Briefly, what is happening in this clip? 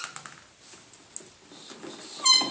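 Squeaky rubber chicken dog toy squeaking: a quick run of short high squeaks.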